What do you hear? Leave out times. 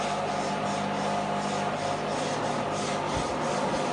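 Wooden door panels being slid and scraped over a concrete floor as they are laid out and fitted together, over a steady low hum.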